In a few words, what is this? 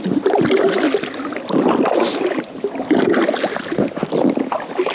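kayak paddle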